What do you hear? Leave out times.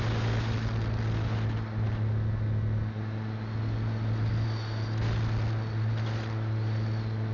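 Electric motor and pusher propeller of a scratch-built depron RC motor glider, heard from a camera on board. It runs at a steady pitch under rushing wind noise.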